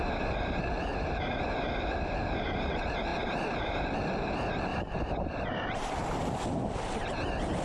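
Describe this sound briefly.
Whitewater rushing and churning around a sit-on-top kayak as it runs a rapid, a steady roar of water with wind buffeting the microphone.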